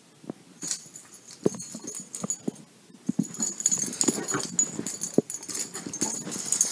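A dog chasing a laser pointer dot on carpet: scattered taps and thumps of its paws as it pounces, with a stretch of breathy scuffling in the second half as it noses and paws at the dot.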